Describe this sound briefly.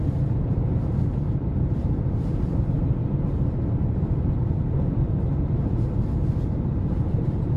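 Steady running noise inside a KiHa 261 series diesel limited express at speed: the low rumble of the diesel engines and wheels on the rails.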